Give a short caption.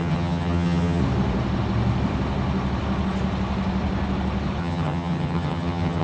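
A city transit bus idling at a stop, a steady engine drone with a low hum.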